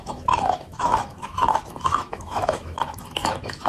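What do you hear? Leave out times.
A person biting into and chewing lumps of wet chalk: an irregular run of crunches and sticky mouth sounds, easing off briefly a couple of times.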